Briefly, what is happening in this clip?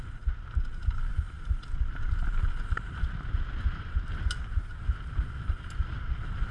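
Downhill mountain bike riding fast over a rocky, gravelly trail, heard close up from on the bike: continuous irregular thumping and rattling from the wheels, suspension and chain striking stones, with scattered sharp clicks, a steady high buzz underneath and wind rumble.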